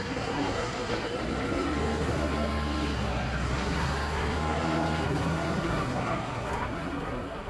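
Box delivery truck driving past close by on a snow-covered road, its engine hum building over the first few seconds and fading toward the end.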